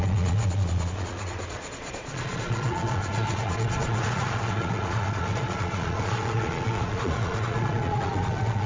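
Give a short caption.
Faber-Castell Polychromos coloured pencil scratching steadily across sketchbook paper as it shades in colour, over a steady low train rumble.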